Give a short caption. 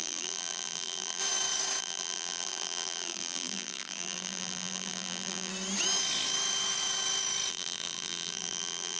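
Cordless drill running a bit against hard porcelain tile.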